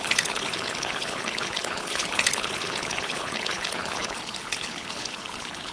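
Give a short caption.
Fish and vegetable curry simmering in an iron kadai over a wood fire.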